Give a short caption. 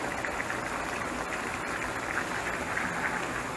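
Barbecue sauce bubbling and sizzling around chicken thighs in a non-stick frying pan, a steady simmer as the sauce reduces and thickens.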